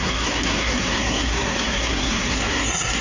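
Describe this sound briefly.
N scale model freight train running along the layout track, faint and steady.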